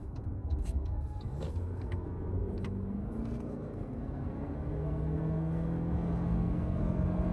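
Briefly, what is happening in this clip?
Inside the cabin of a 2025 Toyota Camry LE hybrid: steady road and tyre rumble.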